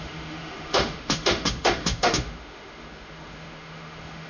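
Staple gun firing about eight staples in quick succession, sharp snapping clicks close together, fastening vinyl headliner material to the roof bows.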